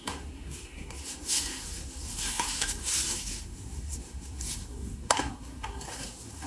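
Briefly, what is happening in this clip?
Hard plastic toy doctor-set pieces being handled and set down on a plastic playset: scattered light clicks and taps with short rubbing scrapes, over a faint steady low hum.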